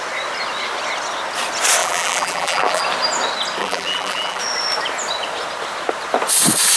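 A short, loud hiss near the end as refrigerant escapes while the manifold gauge hose is unscrewed from the mini split outdoor unit's service port. A few faint clicks of the fitting come before it.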